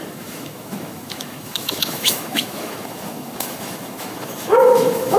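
A few sharp clicks, then two short animal calls near the end, each rising at the start and then held.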